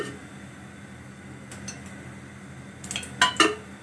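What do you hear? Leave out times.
Steel ladle clinking against a stainless steel kadhai and oil container as cooking oil is ladled into the pan.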